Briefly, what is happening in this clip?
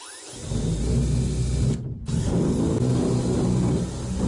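Cordless drill running under load, drilling into aluminum boat framing. Light handling clicks come first.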